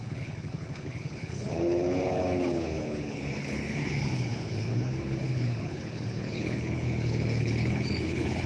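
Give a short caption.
Motorcycle and off-road jeep engines running as they pass close by, with the engine pitch rising and falling several times as they rev and go past.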